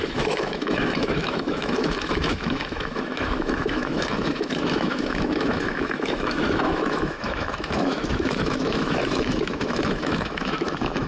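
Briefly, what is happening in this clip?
Mountain bike riding down rough, wet, stony single track: tyres rolling over stones and roots, with a steady rattle from the bike and many small irregular knocks.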